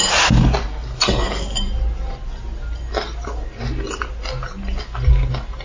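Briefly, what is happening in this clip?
Raw broccoli being bitten and chewed: irregular crunches and mouth noises.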